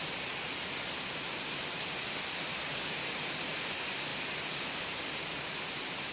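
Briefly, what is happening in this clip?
Heavy rain falling steadily: the dense, even hiss of a tropical downpour on trees and standing water, with runoff pouring off a roof edge.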